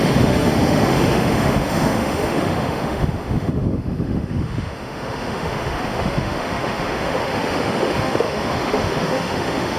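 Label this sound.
ocean waves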